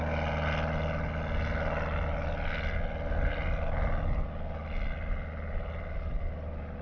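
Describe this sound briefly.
An engine running steadily with a low, even hum.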